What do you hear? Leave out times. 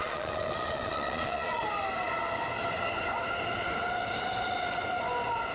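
JR East E233-1000 series electric train running at steady speed, heard from inside its front car: a steady whine over the continuous rumble of wheels on rail, with a couple of brief faint squeals as it takes the curve.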